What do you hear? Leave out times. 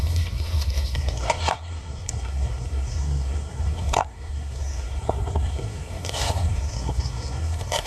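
Small knife cutting a red onion on a wooden chopping board.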